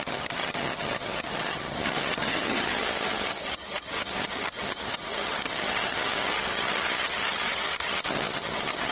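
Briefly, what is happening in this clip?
Steady hiss of recording noise with scattered irregular clicks.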